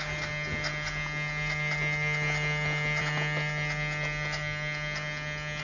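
Cordless electric hair clippers running with a steady buzz, cutting hair up the side and back of the head, with faint ticks as they bite into the hair.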